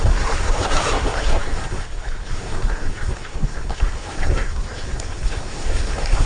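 Steady low rumble of a bass boat sitting on the water, with a few dull knocks.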